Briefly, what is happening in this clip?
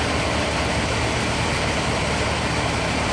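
Steady low mechanical hum, like an engine running at a distance.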